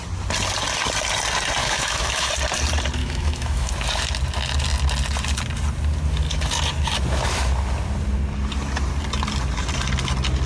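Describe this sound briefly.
Crinkling of a foil-lined paper sandwich wrapper being handled and peeled back from a roast beef sandwich, with chewing, over a low steady hum.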